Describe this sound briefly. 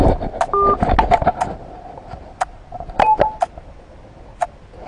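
Irregular clicks, taps and rubbing thumps of handling noise from a wrist-worn recording watch moving with the arm.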